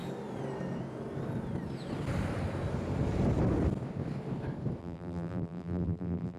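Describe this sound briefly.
A fishing boat's engine runs with a steady low hum. Wind and sea noise rush over the open deck, swelling louder several times.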